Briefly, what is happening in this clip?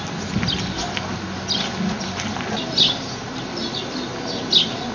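Birds chirping outdoors.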